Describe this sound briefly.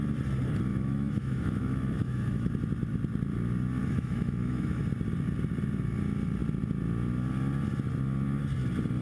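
Antique Ski-Doo snowmobile's two-stroke engine running at speed.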